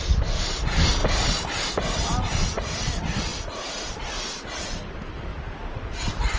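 Hand air pump inflating a rubber inner-tube river float: a quick run of rhythmic hissing pump strokes, about two to three a second, a pause about four and a half seconds in, then three more strokes.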